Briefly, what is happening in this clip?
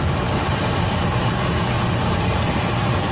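Pot of water at a rolling boil on a stovetop: a steady low rumble with a hiss over it.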